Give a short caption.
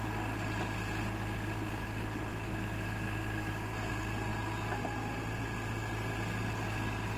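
JCB 3DX backhoe loader's diesel engine running steadily while it digs and dumps stones, with a couple of brief knocks along the way.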